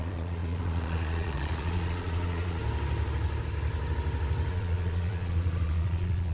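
Fishing boat's inboard diesel engine running steadily under way, a loud low hum, with the rush of water along the hull.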